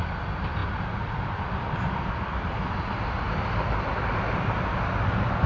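Steady outdoor background noise: a low, unsteady rumble with a soft hiss above it and no distinct events.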